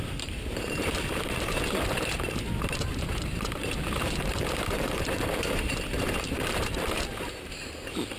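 Mountain bike riding down a rocky dirt singletrack: tyres crunching over dirt and stones, with the bike rattling and clicking over the bumps. It gets quieter near the end.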